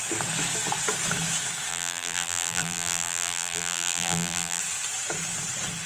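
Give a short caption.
Sliced carrots, onion and green pepper sizzling steadily in hot oil in a metal pot, stirred with a wooden spoon that scrapes and clicks against the pot over and over.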